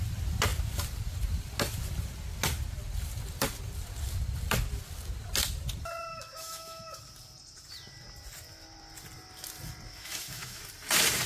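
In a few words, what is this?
rooster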